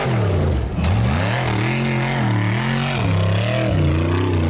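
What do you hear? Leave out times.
Formula Offroad racing buggy's engine revving hard as it climbs a steep dirt hill, the revs rising and falling again and again as the throttle is worked.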